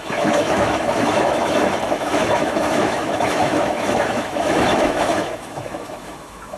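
Hotpoint washing machine in the cool-down phase of a 90 °C cotton wash: water rushing and sloshing in the drum, starting shortly after the beginning and stopping about five and a half seconds in.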